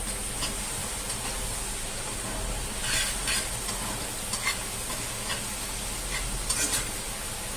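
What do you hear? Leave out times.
Chicken pieces, onion and capsicum sizzling in a wok while a slotted metal spatula stirs and scrapes through them, with scattered sharper clicks of the spatula against the pan.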